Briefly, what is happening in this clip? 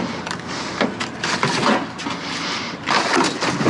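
Debris being handled and shifted: a run of knocks, clatters and cracks.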